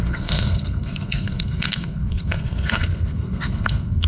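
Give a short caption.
Scattered small clicks and taps of a nut being handled and set onto a bolt on a Hobie Mirage drive's idler pulley.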